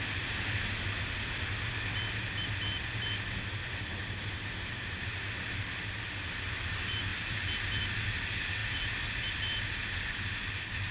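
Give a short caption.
Honda Dazzler motorcycle riding at speed, heard from a GoPro on the bike.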